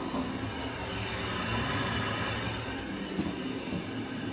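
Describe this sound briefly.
Steady running rumble of a Bernina Express railway carriage, heard from inside.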